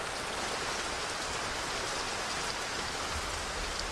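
Steady rain falling: an even, unbroken hiss of drops with a few sharper drips.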